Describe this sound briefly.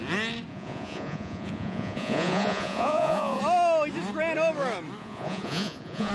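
Small two-stroke youth motocross bike engine ridden on a dirt track. The pitch climbs and drops again and again as the throttle is opened and closed.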